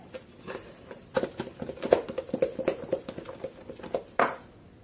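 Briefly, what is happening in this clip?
Silicone spatula stirring thick flour-and-egg batter in a plastic bowl, with scraping and irregular clatter against the bowl.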